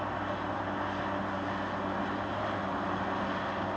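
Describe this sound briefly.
Case 1650M LGP crawler dozer's diesel engine running steadily under load as it pushes soil, growing louder as it nears.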